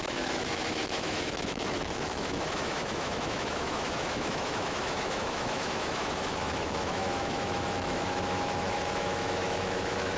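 Kawasaki Ninja 300 parallel-twin race engine heard from on board, under heavy wind rush. The engine note falls as the bike slows into a corner, is mostly buried in wind noise through the turn, then comes back about two-thirds through and climbs steadily as the bike accelerates out onto the straight.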